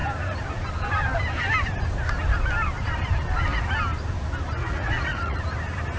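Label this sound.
goose flock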